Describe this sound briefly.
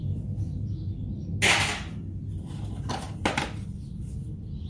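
A 22 mm combination wrench clicking and knocking against a windscreen-wiper spindle nut as the nut is worked loose, a few sharp clicks at a time, over a steady low hum.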